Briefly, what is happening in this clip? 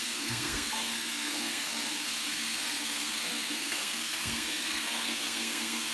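Steady rush of water running in a bathtub during a dog's bath, with a few soft knocks from the dog being handled and lathered.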